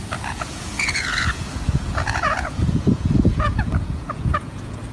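Rainbow lorikeets giving short, chattering calls in several quick clusters while they feed from a hand, over a steady low rumble.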